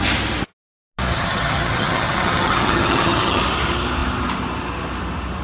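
Farm tractor towing a two-axle trailer past, its engine running steadily under road noise and slowly fading as it moves away. The sound drops out completely for about half a second about half a second in.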